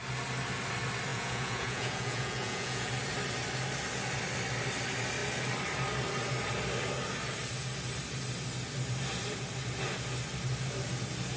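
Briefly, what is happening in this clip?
Oxy-fuel gas torch flame hissing steadily as it heats a steel pipe joint, with a steady low hum underneath.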